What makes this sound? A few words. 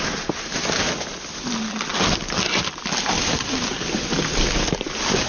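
plastic bags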